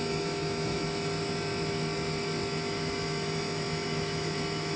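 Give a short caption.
Microwave oven running as it heats a bag of cut potatoes: a steady electrical hum made of several fixed tones over a noise haze.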